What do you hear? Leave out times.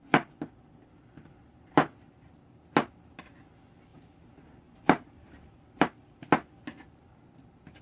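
Kitchen knife chopping potatoes on a cutting board.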